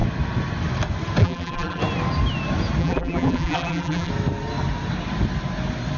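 Large forklift's engine running steadily as the machine drives into a shipping container on a trailer, with a few sharp knocks.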